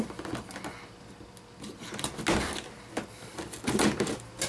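Scissors cutting into a cardboard toy box, with several short sharp snips and crackles of card and packaging, the loudest cluster near the end.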